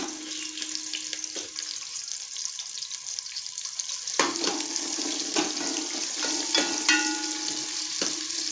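Sliced onions sizzling steadily in hot ghee in an aluminium pot, with a steel ladle stirring them and knocking against the pot a few times.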